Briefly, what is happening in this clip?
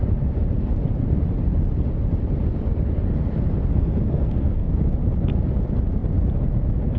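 Steady wind rush on the microphone of a moving Honda CB1300 Super Bol d'Or, with the motorcycle's inline-four engine running underneath at a steady cruise.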